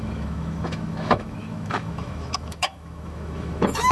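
1996 Massey Ferguson 6150 tractor's diesel engine running steadily at idle, with a few sharp clicks over it.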